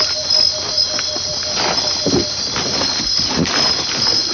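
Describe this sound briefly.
Night insect chorus of the Amazon rainforest: a steady, high-pitched pulsing trill, with scattered rustles and knocks of someone moving among leaves and vines.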